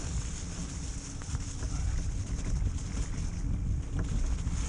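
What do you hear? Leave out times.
Wind buffeting an action camera's microphone while riding a mountain bike down a muddy forest trail, mixed with tyre rumble on the dirt.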